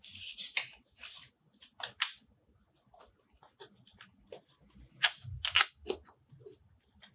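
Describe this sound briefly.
Small cardboard retail box being handled and opened by hand: a series of sharp clicks and snaps from the flaps and inner card.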